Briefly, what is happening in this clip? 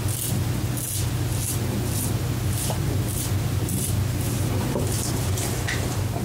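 Leningrad-1 safety razor scraping through lathered stubble on the cheek.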